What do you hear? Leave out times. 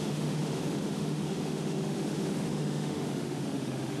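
Airboat's engine and large air propeller running loud under way.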